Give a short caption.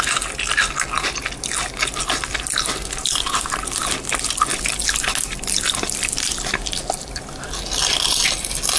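Crispy fried chicken drumsticks bitten and chewed close to the microphones.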